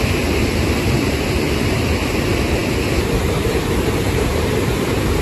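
A steady, even rush of water with no breaks or separate drips.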